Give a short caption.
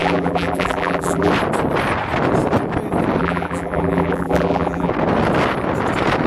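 Wind buffeting the microphone in steady, loud gusts, a rough rushing noise with irregular blasts throughout.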